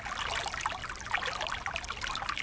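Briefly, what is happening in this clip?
Rocky mountain stream rushing over boulders and cobbles: a steady wash of running water with many small splashes.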